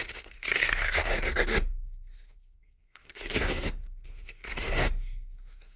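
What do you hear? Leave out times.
Hook-and-loop (Velcro) fastener being peeled apart again and again as small Velcro-backed pieces are pulled off a board.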